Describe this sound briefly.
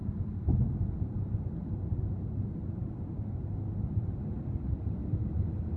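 Car driving at highway speed, heard from inside the cabin: a steady low rumble of tyre and road noise, with a few brief louder bumps.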